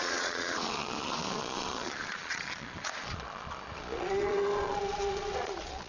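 Skateboard on concrete: wheels rolling and the board knocking, with a couple of sharp clacks near the end. A drawn-out pitched sound rises in about four and a half seconds in and holds for over a second; it is the loudest thing.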